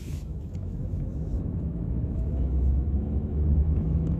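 Car driving, heard from inside the cabin: a steady low road and engine rumble.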